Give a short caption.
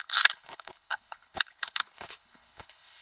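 Tableware being handled on a wooden stick table: scattered light knocks and clicks as a knife, a wooden kuksa cup and a tall can of lager are moved and set down. A tall can of lager is opened and the beer poured into the wooden kuksa.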